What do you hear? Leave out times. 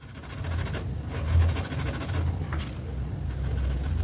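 Soft strokes of a paintbrush dabbing paint onto stretched fabric, over a low steady rumble.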